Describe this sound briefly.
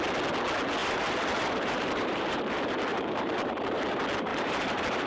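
Tropical-storm wind blasting across a phone's microphone: a loud, steady rushing noise that overloads the recording.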